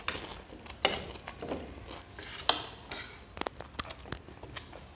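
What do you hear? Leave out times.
Two people eating grilled pork sekuwa: chewing and mouth sounds, with scattered, irregular clicks and scrapes of forks against plates.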